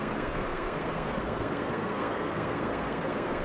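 Steady background hiss with a faint low hum underneath, even throughout with no distinct events: the room and microphone noise of the recording.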